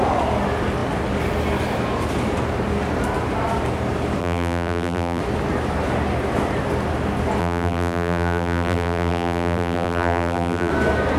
walking into the MRT Station
Sony Hi-MD MZ-RH1 +Sony ECM-MS907
New Taipei City, Taiwan, January 2012